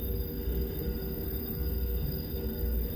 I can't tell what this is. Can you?
Soundscapes > Indoors
Women’s Bathroom in SAC Basement
Loud as hell bathroom in the basement of one of the buildings on my campus. There was also a freaky crack in the wall. Works best if you turn it up.
bathroom, drone